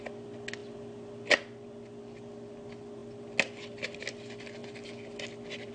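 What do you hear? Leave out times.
Hands handling a cardboard replica pistol: scratchy rustling of the cardboard with scattered sharp taps and clicks, about half a dozen of them louder, over a steady hum.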